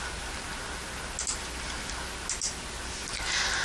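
About four faint computer mouse clicks, spread out and sudden, over a steady low hum.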